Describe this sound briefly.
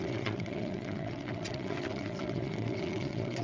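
A motor running steadily aboard a boat while a prawn pot line is hauled up, with a held tone over the drone. Scattered light clicks and crackles sound on top throughout.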